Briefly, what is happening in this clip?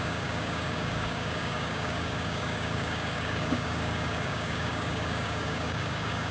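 2014 Toyota Camry engine idling steadily, heard from beneath the car, with the transmission warmed to operating temperature for a fluid level check. A couple of brief clicks.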